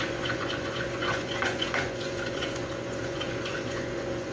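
Spoon beating thick gram-flour batter in a bowl: quick, irregular wet slaps and clicks of the spoon against the bowl, several a second, as the batter is whipped smooth.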